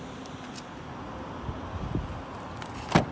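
Wind buffeting the microphone in a low, gusty rumble, then a sharp click about three seconds in as the 2020 Toyota Tundra TRD Pro's rear door latch is pulled open, followed by soft thumps of the door swinging.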